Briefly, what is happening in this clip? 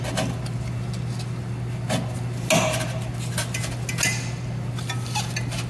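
Stainless steel exhaust pipes and clamps clinking and tapping as the interpipes are slid together and fitted: scattered sharp metallic clinks, a few ringing briefly, over a steady low hum.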